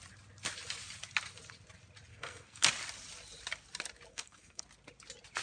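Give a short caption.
Rustling of bamboo leaves and tree branches with scattered sharp snaps and cracks as a climber moves up through them.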